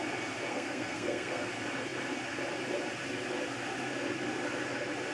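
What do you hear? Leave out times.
MakerBot Replicator 2 3D printer running a print: its stepper motors whir and buzz as the extruder head shuttles back and forth laying down a layer, over the steady noise of the extruder's cooling fan.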